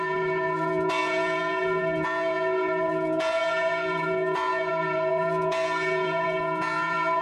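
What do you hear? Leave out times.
A large bronze church bell swinging in full peal, heard up close in the bell chamber.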